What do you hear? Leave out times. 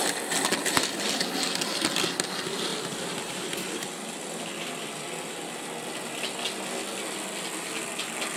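Model diesel locomotives running on a model railway track: small electric motors whirring and wheels clicking and rattling along the rails, with freight wagons in tow.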